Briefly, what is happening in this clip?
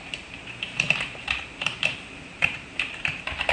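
Computer keyboard typing in short bursts of keystrokes.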